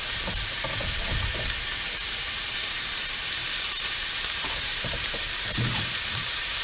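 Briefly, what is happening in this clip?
Brook trout pieces and shallot sizzling in a nonstick frying pan on a portable camp stove, a steady hiss of frying. Several low knocks from stirring come and go.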